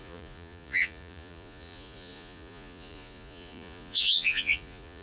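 Red-whiskered bulbul calling: one short chirp about a second in, then a quick phrase of about five bright notes just after four seconds, the loudest part.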